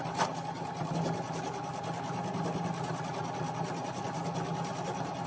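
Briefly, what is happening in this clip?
Usha Janome Memory Craft 450E computerised embroidery machine starting up and stitching, set to 400 stitches a minute.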